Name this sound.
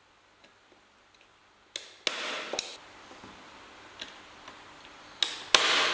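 staple gun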